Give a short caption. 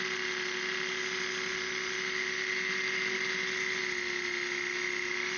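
Work Sharp Ken Onion Elite belt sharpener running steadily with a coarse abrasive belt, its small electric motor giving a constant hum and whine.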